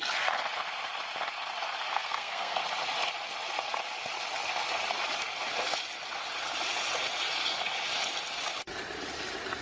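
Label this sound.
frying food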